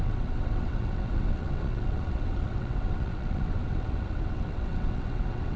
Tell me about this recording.
Train traveling through, in the station platform